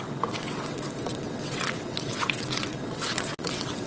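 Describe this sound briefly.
Wooden spoon stirring mayonnaise-dressed potato salad in a glass mixing bowl: wet squishing with irregular soft clicks and scrapes as the spoon knocks and drags against the glass.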